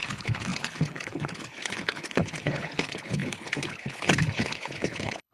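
Many freshly caught fish flopping in a boat's hold, a dense, irregular patter of wet slaps and splashes that cuts off abruptly near the end.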